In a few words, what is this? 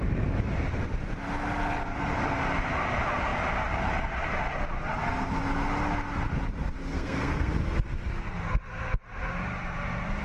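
race car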